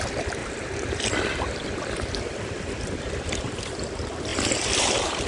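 Wind rumbling on the microphone over small waves lapping against a kayak, with a few faint clicks and a brief louder rushing noise near the end.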